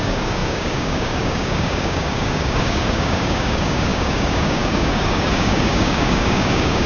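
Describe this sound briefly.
Rushing water of a fast-flowing mountain river, a steady roar that grows slowly louder.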